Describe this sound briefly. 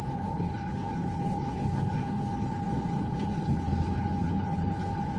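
Jet airliner cabin noise in flight: a steady low rumble from the turbofan engines with a constant whine on top.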